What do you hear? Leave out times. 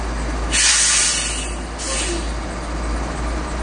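Steady low rumble of a car driving.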